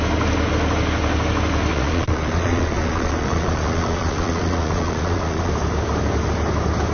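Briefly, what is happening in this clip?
Tractor-driven paddy thresher running steadily.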